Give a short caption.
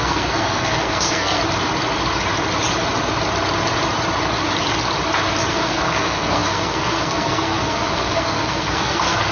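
Chopped tomatoes simmering in a covered frying pan on a lit gas burner: a steady low hiss and hum, with faint ticks now and then.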